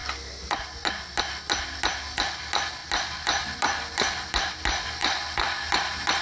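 Hammer blows on a wooden fence post, fastening barbed wire to it: quick, even strikes, about three a second.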